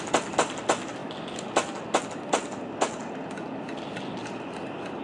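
Airsoft guns firing single shots: about eight sharp cracks, unevenly spaced, over the first three seconds, then only a steady background rush.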